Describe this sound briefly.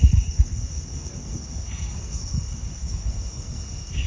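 Crickets chirring in a steady high drone.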